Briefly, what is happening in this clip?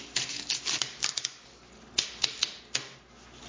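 Corrugated cardboard being peeled and torn away in strips.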